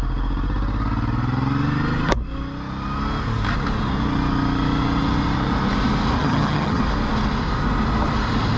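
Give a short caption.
Cruiser motorcycle riding at highway speed, engine and wind noise loud and steady.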